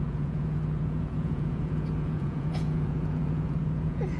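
2008 Dodge Ram 1500 pickup cruising at highway speed, heard from inside the cab: a steady low engine drone under constant road and tyre noise.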